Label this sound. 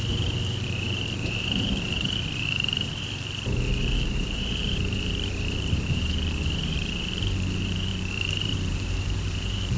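animal chirping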